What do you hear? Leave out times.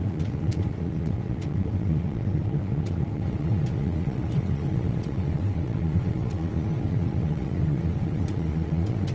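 John Deere S780 combine harvester running steadily while cutting soybeans, heard from inside the cab as an even low drone. A few faint ticks are scattered through it.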